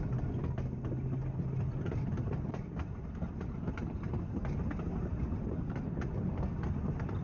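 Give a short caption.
Blackpool 'Boat' open tram car running along the track: a steady low rumble and hum from wheels and running gear, with frequent irregular clicks and clacks as the wheels pass over the rail joints.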